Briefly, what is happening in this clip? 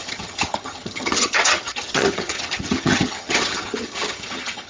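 Parcel being unpacked by hand: plastic wrap crinkling and tearing, packing tape slit with a blade, and cardboard flaps scraping and creaking open.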